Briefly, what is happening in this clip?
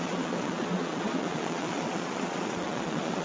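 River rapids rushing steadily: fast water running over stones.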